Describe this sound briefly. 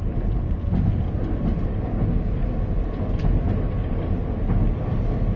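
JR 189 series electric multiple unit running at modest speed: a steady low rumble of wheels on rail and running gear, with scattered light clicks.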